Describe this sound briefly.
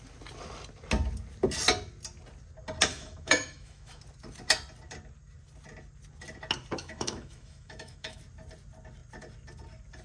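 Irregular metallic clicks and clinks of hand tools working on a car's rear brake caliper, several ringing briefly.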